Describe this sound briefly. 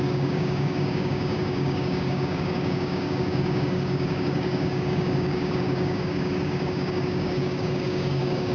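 Perkins 4006 750 kVA generator's six-cylinder diesel engine running steadily and loudly, with a constant hum over the engine noise. The engine is running with its injector timing set wrong.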